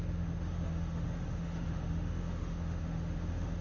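Boat's outboard motor running steadily at low speed, a constant low engine drone. A brief knock of a hand on the camera near the end.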